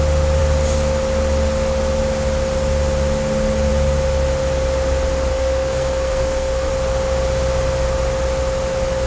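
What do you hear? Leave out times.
A steady, unwavering pure tone, like an electrical whine, over a low hum.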